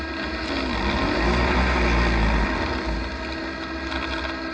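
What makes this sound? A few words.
tank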